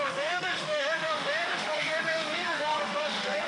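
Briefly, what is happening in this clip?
Several Pony Stock race cars' four-cylinder engines running hard together, their pitch wavering up and down as they rev and lift around the track.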